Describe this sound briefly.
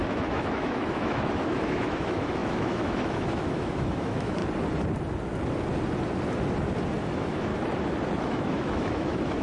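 Wind rushing over the microphone of a camera on a bicycle coasting downhill, a loud steady rush.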